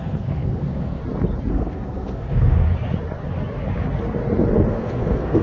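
Wind buffeting the microphone outdoors: an uneven low rumble that swells and fades in gusts.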